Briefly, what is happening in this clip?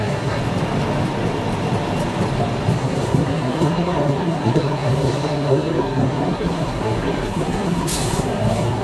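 Articulated electric trolleybus moving off close by over general street traffic noise.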